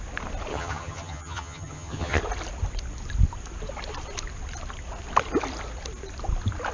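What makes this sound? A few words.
kayak paddle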